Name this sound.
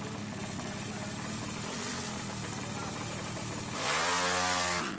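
motorcycle engine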